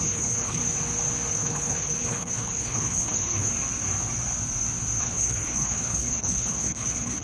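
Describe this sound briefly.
A steady, high-pitched chorus of night insects trilling without a break, with a faint low rumble underneath.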